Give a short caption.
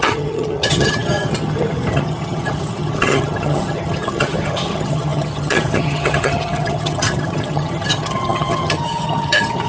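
Round gourd (tinda) pieces dropping into mutton curry in a pressure cooker, and a metal spoon clinking and scraping against the pot in scattered knocks, over a steady low hum.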